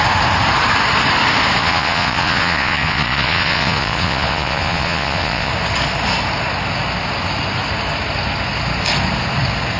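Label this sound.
excavator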